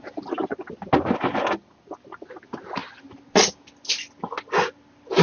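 A man gulping down water, then a string of short gagging noises as he struggles to swallow chewed-up cigarettes.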